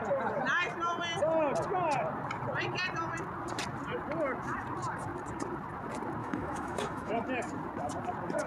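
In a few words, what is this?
tennis ball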